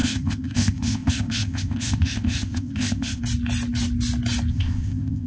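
NYX Matte Finish setting spray pump-mist bottle spritzed rapidly at the face: a quick run of short hissing sprays, about four or five a second, stopping about five seconds in.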